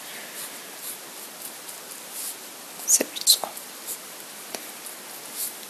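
Pen writing on paper: faint scratching strokes, a few sharper ones about two and a half seconds in, as a formula is written out.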